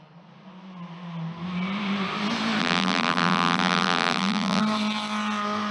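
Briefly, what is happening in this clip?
Rally car driven flat out toward and past close by, its engine getting louder as it approaches.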